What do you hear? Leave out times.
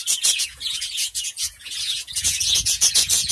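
A flock of budgerigars chattering and chirping continuously, a busy, high-pitched warble.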